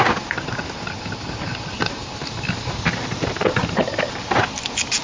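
Sparse light clicks and taps of small T20 Torx screws and a driver being handled and set into a rebuilt Duramax fuel primer pump housing, with the two loudest clicks right at the start.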